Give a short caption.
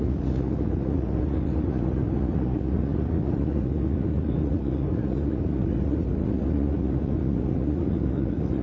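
Steady cabin noise inside a Boeing 737-700 in flight: the low drone of its CFM56-7B turbofan engines and the rush of air past the fuselage, heard from a window seat by the wing. It holds level and unbroken throughout.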